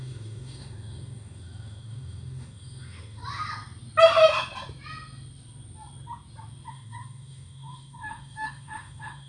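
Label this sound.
turkey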